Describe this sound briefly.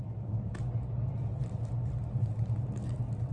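Scissors snipping through a plastic mailer bag, with the plastic crinkling and scattered sharp clicks.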